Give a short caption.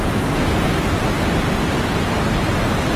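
Steady, loud rush of floodwater released from a dam's spillway shutters, pouring down a gorge.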